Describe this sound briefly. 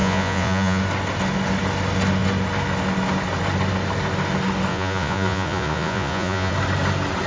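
Kubota DC-70Plus rice combine harvester's diesel engine running steadily as the machine harvests, a constant low drone.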